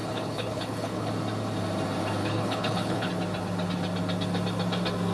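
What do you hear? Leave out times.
Caterpillar crawler bulldozer heard from a distance.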